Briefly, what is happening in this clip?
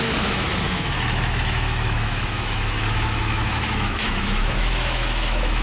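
Gaocheng GC-RS3 2300 W electric pressure washer at work.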